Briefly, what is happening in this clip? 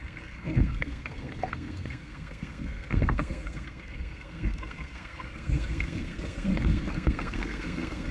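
Laser dinghy's hull slapping through choppy waves.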